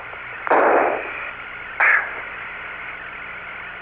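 Steady hiss of the Apollo 17 lunar-surface radio link, with two short bursts of noise on the channel: a broad one under a second in that dies away, and a brief sharper one about two seconds in.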